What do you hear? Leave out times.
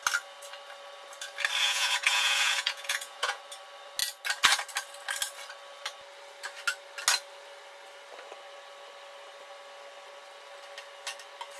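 A cordless drill with a step bit cutting through a steel diamond-plate truck bed floor.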